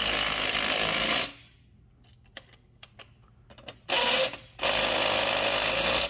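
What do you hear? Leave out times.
Cordless impact driver hammering a bolt tight while a wrench holds the nut, in three runs.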